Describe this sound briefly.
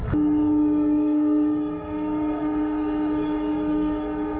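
A conch shell (shankh) blown in one long, steady, horn-like note.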